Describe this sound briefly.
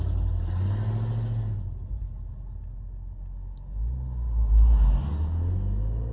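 BMW E46 M3's inline-six, fitted with aftermarket headers and a Corsa exhaust, heard from inside the cabin while driving. Its pitch rises and falls several times as it pulls through the gears and eases off.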